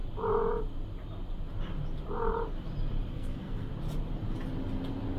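Adult black-and-white cat meowing twice, two short even-pitched calls about two seconds apart, near the start.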